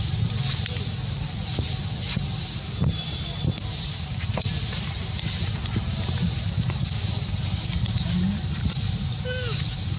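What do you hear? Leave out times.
Outdoor forest ambience: a steady low murmur with a continuous high, pulsing buzz above it, a few faint short squeaks and occasional light clicks.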